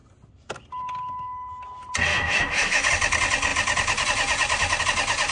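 A 6.1 Hemi V8 being cranked over by its starter motor, a steady, evenly pulsing chug that never catches: the fuel pump is unplugged, so the engine gets no fuel. A click and a steady high-pitched tone come about two seconds before the cranking starts.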